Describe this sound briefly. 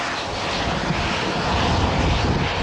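Wind gusting across the microphone.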